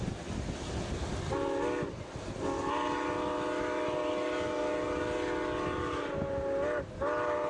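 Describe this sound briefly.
ATSF 3751 steam locomotive's chime whistle sounding a series of long blasts, separated by brief breaks, with the pitch bending as each blast starts and stops. Underneath runs the steady rumble and clack of the moving train's wheels.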